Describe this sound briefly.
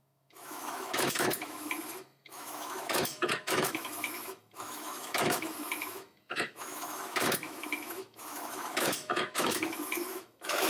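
HP 7475A pen plotter's pen carousel and pen arm at work, turning the carousel and picking up and stowing pens.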